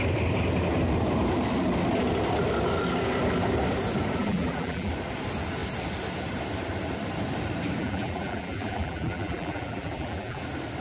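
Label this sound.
freight train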